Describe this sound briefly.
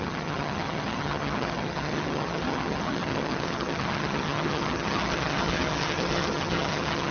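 Rushing whitewater of a river rapid heard from a kayak, a continuous loud roar of moving water.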